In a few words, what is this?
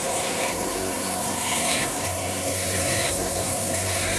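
spray gun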